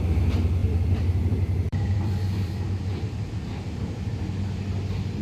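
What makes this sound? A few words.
train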